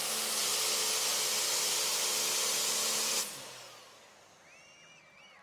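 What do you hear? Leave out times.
Turbocharged diesel engine of a John Deere super/pro stock pulling tractor under full load on a pull.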